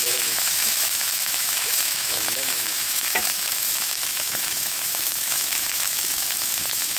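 Masala-coated sardines sizzling in shallow oil on a cast-iron tawa, with a metal spatula clicking and scraping against the pan as it works under the fish; one sharper clack about three seconds in.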